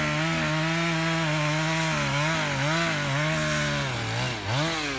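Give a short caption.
Two-stroke chainsaw cutting through a tree trunk, its engine held at a steady high pitch under load.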